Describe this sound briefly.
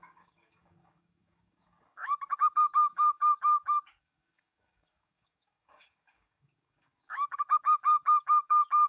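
Female zebra dove (perkutut) calling.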